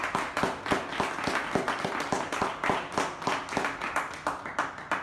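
A small group applauding, with individual claps distinct; the clapping thins out and dies away near the end.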